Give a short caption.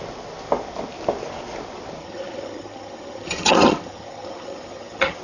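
A kitchen knife and utensils knocking and clattering on a cutting board while pork is sliced into thin schnitzels.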